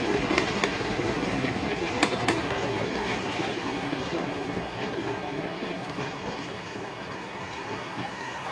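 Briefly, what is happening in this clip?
Narrow-gauge diesel locomotive running past with a train of coaches: a steady engine drone, with the wheels clicking over the rail joints.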